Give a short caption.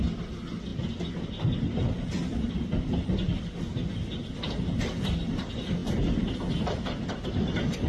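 Hailstorm: a dense, steady clatter of hailstones pelting the ground and nearby surfaces, with sharp individual clacks all through.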